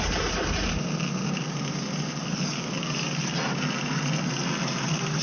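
Water jet from a garden hose spray nozzle hitting a mini bike's engine casing and the wet paving, a steady hiss that drops a little about a second in.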